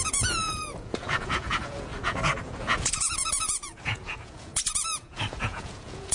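A man imitating a dog: high-pitched whines and yelps with falling pitch, in several short bursts.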